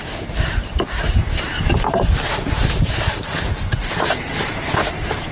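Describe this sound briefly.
A thin wooden rolling pin rolling out dough on a wooden board: irregular light wooden knocks and rubbing.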